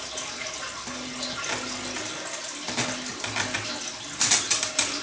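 Jarguar PA-203A amplifier playing through its speakers: hiss with short bursts of low hum, then a run of loud crackles about four and a half seconds in, as its input is touched by hand to inject a test signal.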